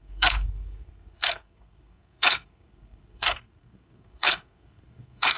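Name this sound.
clock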